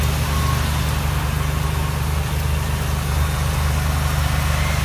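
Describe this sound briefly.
A 2012 Jeep Liberty's 3.7-litre V6 idling, a low steady hum heard close to the exhaust at the rear of the vehicle.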